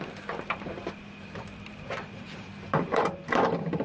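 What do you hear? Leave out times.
Metal parts of a Logan lathe's tailstock clamp, the threaded bolt, clamp block and tailstock, clinking and scraping as they are handled and fitted together.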